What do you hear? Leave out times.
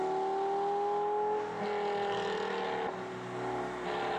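Lamborghini Gallardo Superleggera's V10 engine and exhaust under way.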